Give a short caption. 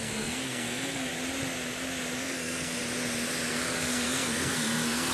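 Super stock diesel pulling truck run at full throttle.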